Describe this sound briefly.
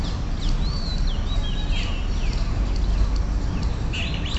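Birds calling, with short arching notes scattered throughout and two quick runs of repeated notes, over a steady low rumble.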